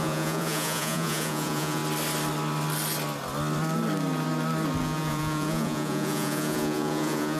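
Echo string trimmer engine running at high revs with the line cutting through long grass. The engine pitch dips briefly a few times as the throttle eases off, then climbs back.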